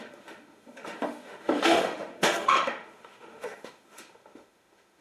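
Red plastic body cover of a Honda HSS1332 snowblower being worked loose and lifted off: a string of irregular plastic knocks, rattles and scrapes, loudest one and a half to two and a half seconds in and dying away near the end.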